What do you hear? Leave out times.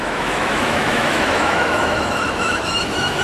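Boeing 737-800's twin CFM56-7B turbofans at takeoff thrust as it lifts off and climbs away: a steady jet roar with a faint whine.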